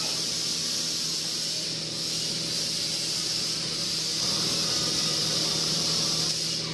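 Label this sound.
hiss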